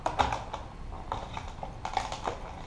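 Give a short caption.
Light, irregular clicks and rustles of a fishing lure and its plastic packaging being handled by hand, with a few clusters of small taps.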